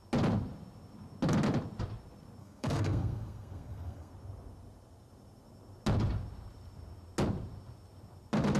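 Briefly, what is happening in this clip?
Aerial firework shells bursting.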